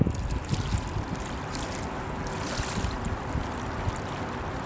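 Steady rush of wind and moving water, with a few low wind buffets on the microphone right at the start.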